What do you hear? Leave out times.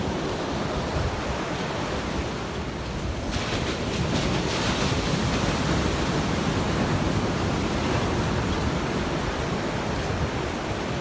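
Ocean surf washing up a sandy beach, small waves breaking and foaming onto the shore in a steady rush.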